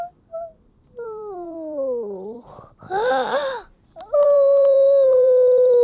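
Toddler whining and crying in upset protest: a falling whine, a short wavering sob, then a long, very loud high-pitched wail from a little past halfway.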